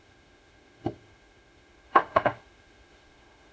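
A carving knife set down on a wooden tabletop: one sharp knock a little over half a second in, then a quick cluster of three louder knocks a little past halfway.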